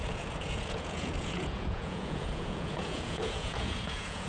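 Mountain bike's tyres rolling over stone steps and cobbled paving, with several sharp knocks of the wheels landing on the stone, over a steady low rumble of wind on the microphone.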